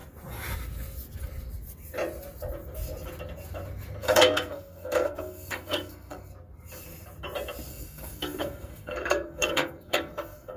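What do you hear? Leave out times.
Ratchet and socket working on the upstream (bank 1, sensor 1) oxygen sensor.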